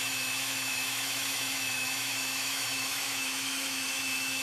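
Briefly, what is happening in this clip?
Countertop blender motor running steadily at high speed, blending a liquid tomato mixture with a piece of onion.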